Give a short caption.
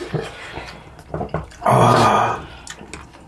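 Close mouth sounds of eating fish cake in hot broth: wet slurping.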